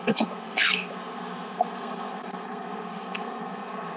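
Computer keyboard typing, faint: a few quick keystrokes in the first half second, then a short soft hiss about a second in, and quiet room tone for the rest.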